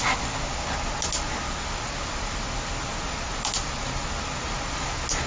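Computer mouse button clicking four times, each click a quick pair of sharp ticks, over a faint low hum.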